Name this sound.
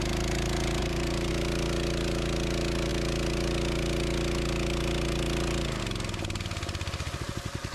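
pump engine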